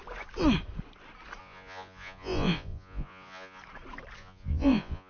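Small wooden outrigger boat creaking as it rocks on the swell, with a short falling-pitch creak about every two seconds. Water laps and splashes against the hull throughout.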